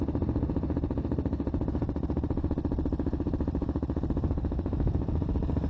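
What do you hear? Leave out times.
Single-cylinder four-stroke ATV engine idling steadily at close range.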